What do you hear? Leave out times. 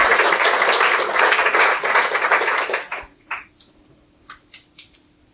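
Small audience clapping.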